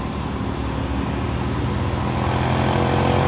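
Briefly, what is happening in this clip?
Heavy diesel trucks and other traffic passing on a hill road: a Hino dump truck, a bus and motorcycles. The engine notes rise and fall as the vehicles come and go.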